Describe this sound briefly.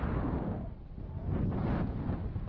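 Loud wind buffeting a GoPro Hero7 Black's microphone while snowboarding down a groomed slope, mixed with the board scraping over packed snow.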